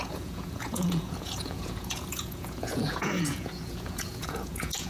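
Mouth sounds of people eating deshelled crab meat and shrimp in butter sauce: quiet chewing and wet smacking, with a few sharp clicks and a short hummed murmur about three seconds in.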